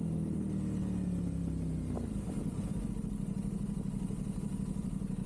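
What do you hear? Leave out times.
Aprilia RS660's parallel-twin engine through a low-mounted Mivv Delta Race exhaust, heard from on the moving bike.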